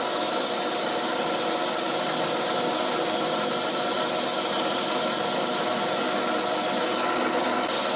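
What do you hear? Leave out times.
Drill press running steadily, spinning a wheel in its chuck while a rusty metal saw-vise part is held and turned against it: a constant motor hum under a continuous rough grinding rub of metal on the wheel.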